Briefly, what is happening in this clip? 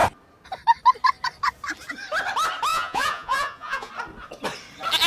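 A quick falling swoosh.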